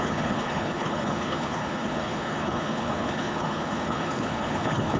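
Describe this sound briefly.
Engine of a Morbark MXD52 stump grinder running steadily.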